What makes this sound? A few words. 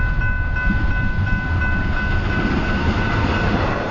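electric train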